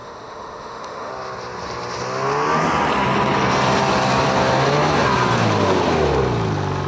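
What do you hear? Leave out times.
Snowmobile engine approaching and revving.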